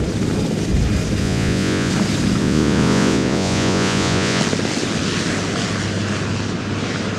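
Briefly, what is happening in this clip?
Sikorsky VH-3 Sea King helicopter (Marine One) running on the ground and lifting off, its twin turboshaft engines giving a steady high whine over the rotor's chop.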